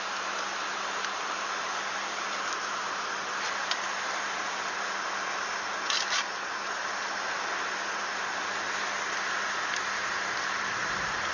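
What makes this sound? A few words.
forge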